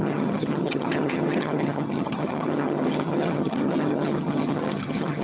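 Horses galloping over soft desert sand, heard from the back of one of them: a quick, irregular patter of hoofbeats and clicks over a steady rushing noise.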